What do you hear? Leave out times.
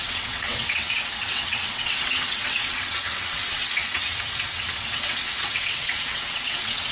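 Salmon pieces frying in hot oil in a pan: a steady sizzle with small crackles, and a few light clicks and knocks as the pieces are turned with tongs.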